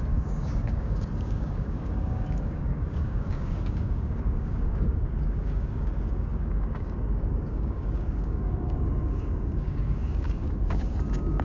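Steady low outdoor rumble, with a few faint clicks near the end.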